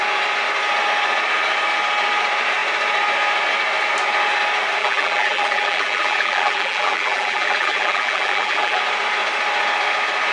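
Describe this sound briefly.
Metal shaper running steadily while cutting a steel block, a continuous mechanical sound of its gears and ram with a couple of steady tones held throughout.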